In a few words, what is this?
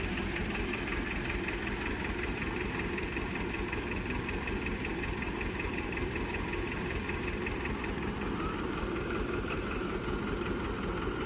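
combine harvester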